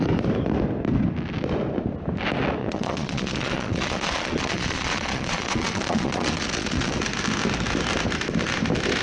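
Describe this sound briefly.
Fireworks going off in quick succession.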